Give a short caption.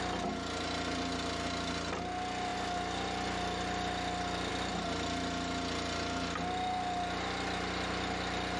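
Single-cylinder Honda GX engine of an Eastonmade ULTRA log splitter running at a steady speed just after a cold start, with a few light knocks over it.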